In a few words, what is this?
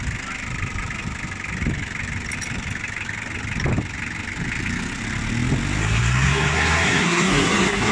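diesel engine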